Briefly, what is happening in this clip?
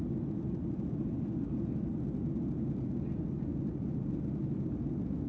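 Deep, steady roar inside the cabin of a Boeing 737 MAX 9 in flight: its CFM LEAP-1B turbofan engines and the airflow over the fuselage, heard from a seat behind the wing.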